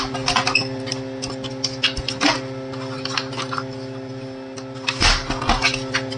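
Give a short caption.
Irregular sharp plastic clicks and knocks as a copier's control-panel assembly is handled and its parts snapped into the housing.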